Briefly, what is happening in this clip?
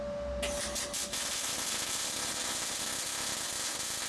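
MIG welding steel.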